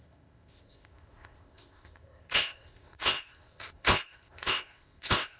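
D'Cobra M15 spring-powered airsoft rifle fired five times in quick succession at a glass bottle. Each shot is a sharp snap, about two-thirds of a second apart, with a smaller click between the second and third.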